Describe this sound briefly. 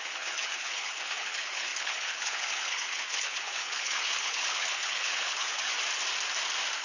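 Steady rain from Hurricane Delta's rain bands falling hard, a dense, even patter of drops with no letup.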